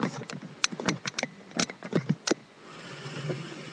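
Handling noise: a quick run of sharp clicks and knocks, then a rustling shuffle as the webcam is picked up and moved.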